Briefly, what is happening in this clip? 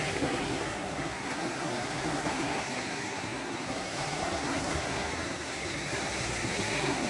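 Surf breaking and washing steadily onto a beach, with wind on the microphone.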